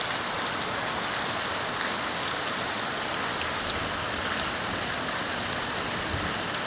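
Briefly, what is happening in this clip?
Rain falling steadily onto a flooded paved path, an even hiss of drops splashing into standing water.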